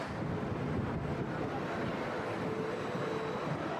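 Twisted Cyclone roller coaster train rolling along its steel track at close range, its wheels making a steady rumble and clatter.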